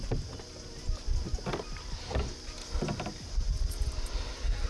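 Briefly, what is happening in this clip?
Knocks and bumps in a small plastic boat, a handful of separate thuds over a steady low hum.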